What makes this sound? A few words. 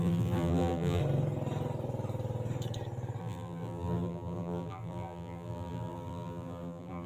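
engine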